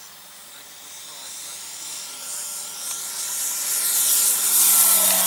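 Electric motor and propeller of a Top-Flite Cessna 182 radio-controlled model plane, a whirring whine with a hiss, growing steadily louder as the plane comes in low and close. Its pitch dips slightly near the end as it passes.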